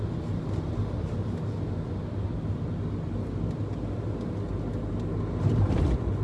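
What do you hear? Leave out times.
Car driving along a city street: a steady low engine drone and road rumble, with the engine note swelling a few times and a few brief bumps.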